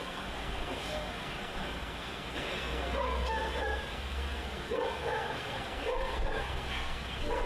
normal life frontier (A.Mainenti)